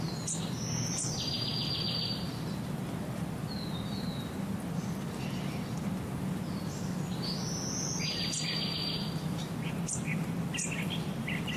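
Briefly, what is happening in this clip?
A songbird calling: many short, sharp, high chirps.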